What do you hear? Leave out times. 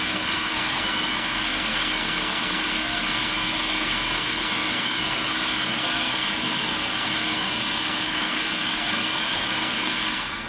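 Electric food processor motor running, blending a ricotta and garlic pâté mixture.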